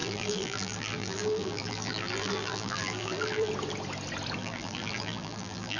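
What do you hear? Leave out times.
Aquarium water trickling and bubbling from the tank's filter or air outlet, a continuous splashing with small bubbly clicks over a steady low hum.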